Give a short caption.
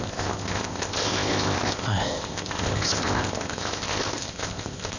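A plastic rain poncho crinkling in several bursts as the arms move, with small clicks and scrapes of a knife cleaning the stem of a porcini mushroom between them.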